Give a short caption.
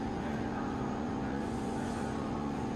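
New York City subway train at a station platform, giving a steady hum of several fixed pitches over mechanical noise.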